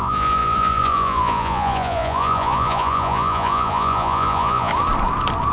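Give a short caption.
Emergency vehicle siren: after a fall in pitch it gives a short run of fast yelps.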